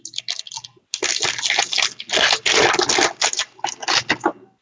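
A 2015 Topps Chrome baseball card pack's wrapper being torn open and crinkled: an irregular run of crackling rustles that starts about a second in and stops shortly before the end.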